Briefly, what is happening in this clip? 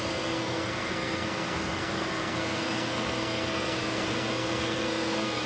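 Diesel engine of a heavy equipment machine running at a steady speed, a constant hum with a fixed whine over it.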